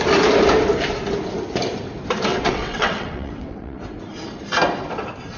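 A steel plate being handled and fitted against a truck's frame rail: a run of metal scrapes and knocks for about three seconds, then a single clank near the end.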